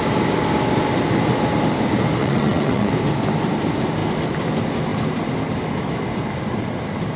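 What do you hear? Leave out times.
Electric multiple-unit train running past along the station platform: a steady rumble of wheels on rail with a faint whine.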